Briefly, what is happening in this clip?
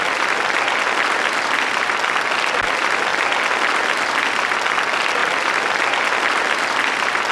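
Audience applauding steadily and unbroken.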